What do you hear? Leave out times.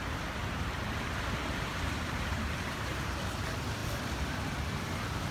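Ocean surf washing over shoreline rocks as a steady, even rush of noise without separate crashes, over a low rumble.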